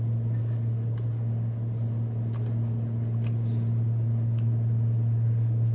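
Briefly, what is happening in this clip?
Steady low hum of a window air conditioner running, unchanging throughout. Faint scattered clicks come from eating french fries.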